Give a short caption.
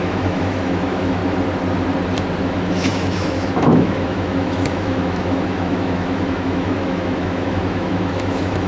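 Steady machine hum with several low droning tones underneath.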